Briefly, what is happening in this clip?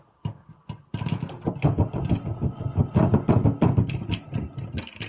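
Popcorn popping in a lidded frying pan: a stream of sharp pops.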